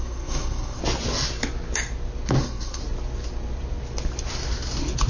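Small clicks, taps and rustles of a Sony A7II mirrorless camera body and a Tamron 28-75mm zoom lens being handled, with one sharper click a little under two and a half seconds in.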